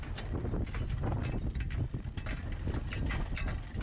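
A team of draft horses walking in harness, pulling a fore cart over snow: a steady rattling of irregular clanks and clicks from the cart and harness over a continuous low rumble.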